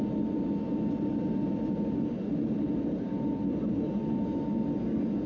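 Airliner turbofan engines heard from inside the passenger cabin during the climb after takeoff: a steady low roar with a faint, steady whine above it.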